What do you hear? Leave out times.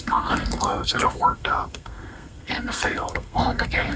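A man whispering in short phrases.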